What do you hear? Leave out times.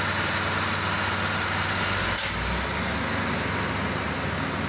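Heavy truck engine running steadily.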